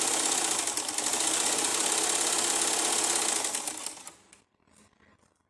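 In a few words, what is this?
sewing machine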